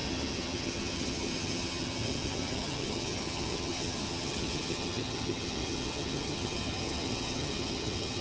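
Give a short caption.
Turbine helicopter with a two-blade main rotor running on the ground, rotor turning: steady loud engine noise with a high turbine whine and a rapid rotor beat.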